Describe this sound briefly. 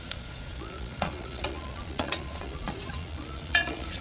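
A slotted metal spoon stirring onions and freshly added chopped tomatoes frying in oil in a metal pot: the oil sizzles steadily while the spoon scrapes and clanks against the pot.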